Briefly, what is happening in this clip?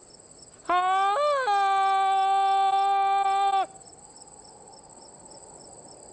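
Crickets chirping steadily.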